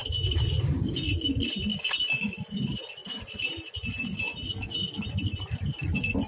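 A small bell tinkling steadily for several seconds, over a low, irregular rumble.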